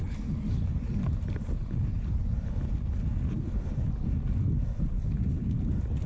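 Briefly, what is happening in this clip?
Wind buffeting the microphone of a handlebar-mounted action camera on a moving mountain bike, a steady low rumble mixed with the bike jolting over cobblestones.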